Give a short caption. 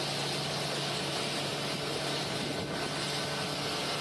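Motorboat engine running steadily at speed, with water rushing along the hull and wind on the microphone.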